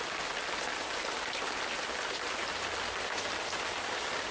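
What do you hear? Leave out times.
Steady rain falling, an even hiss dotted with the sharp ticks of single drops.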